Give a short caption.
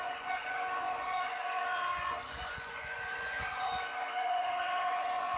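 Electric wood router running at full speed, its bit cutting a design into a wooden board: a steady high whine that wavers slightly in pitch as the bit takes the cut, over a hiss of cutting.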